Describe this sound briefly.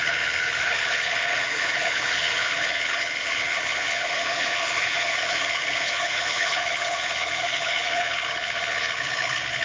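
Dremel rotary tool on a homemade CNC router running at high speed, its small rounded bit grinding traces into a copper-clad circuit board.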